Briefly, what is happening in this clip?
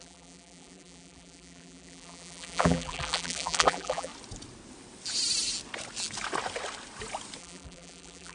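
Fishing gear handled aboard a small inflatable pontoon boat.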